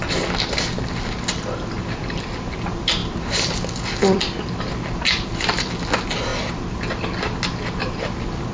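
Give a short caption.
Close-miked eating sounds: chewing and biting, with scattered sharp clicks and crunches at irregular intervals over a steady low hum.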